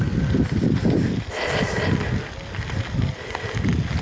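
Wind buffeting the microphone of a camera carried on a moving bicycle, an irregular low rumble mixed with the bicycle's tyres rolling over a gravel track.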